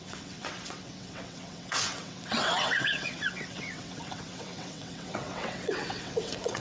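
A baby's brief high babbling squeal just after a sharp knock, over a low steady hum. Later come a few faint small clicks as the baby nibbles a biscuit.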